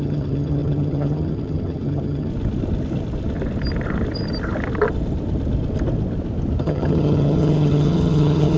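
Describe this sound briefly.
Small outboard motor on an inflatable boat.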